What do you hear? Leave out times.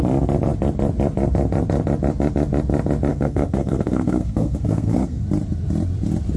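Rotary-engined Mazda pickup idling with a choppy, lumpy beat as it creeps into a parking bay.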